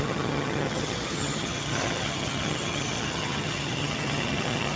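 Steady mechanical rumble and hiss of a factory hall, with a faint falling high tone about a second in.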